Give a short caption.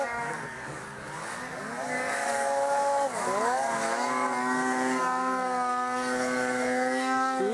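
Snowmobile engine revving hard in deep powder snow, the pitch climbing and falling with the throttle.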